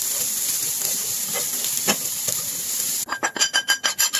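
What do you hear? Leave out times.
Diced onion and spring onion sizzling in a little oil in a small pan, stirred with wooden chopsticks.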